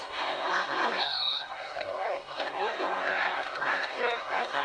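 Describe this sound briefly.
Several spectators talking at once in indistinct chatter.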